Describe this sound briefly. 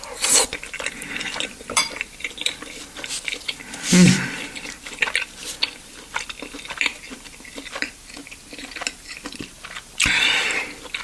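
Close-miked chewing and lip-smacking of a mouthful of pot roast: a run of small wet clicks and smacks.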